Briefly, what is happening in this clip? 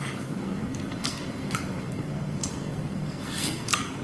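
A person eating fried masala chicken and biryani rice by hand: chewing and lip smacks heard as irregular short sharp clicks.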